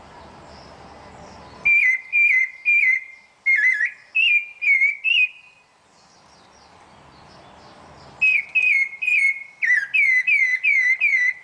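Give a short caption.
Rufous-bellied thrush (sabiá-laranjeira) singing.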